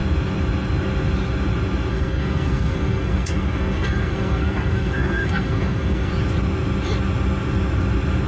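Steady low hum of an airliner cabin, its air system running while the plane waits at the gate, with a few steady tones held in the hum. A sharp click sounds about three and a half seconds in and another near the end.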